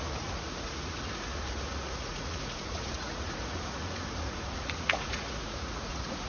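Large cruise ship gliding slowly past close by: a steady low hum from its engines under an even hiss of ventilation and water noise. A short sharp sound cuts through about five seconds in.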